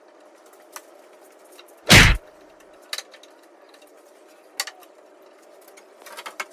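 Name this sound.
whacks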